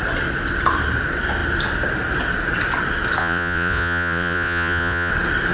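People eating by hand: chewing, with small clicks and taps of fingers and food against plates, over a steady background hiss.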